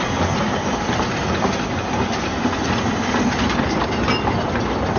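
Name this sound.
steam train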